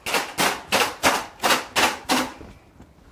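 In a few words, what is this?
knocks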